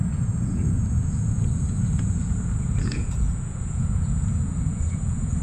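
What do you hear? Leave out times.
Outdoor ambience.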